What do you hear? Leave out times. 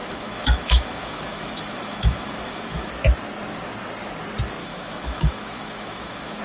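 Computer keyboard typing: slow, irregular single keystrokes, each a faint click with a dull thump beneath it.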